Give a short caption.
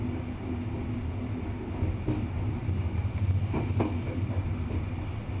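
Passenger train running at speed, heard from the front cab: a steady low rumble and hum with wheels clattering over the rails.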